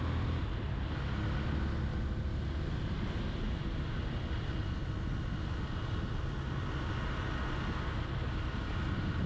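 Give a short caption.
Motorcycle engine running under way through city traffic, with wind rushing over the camera microphone.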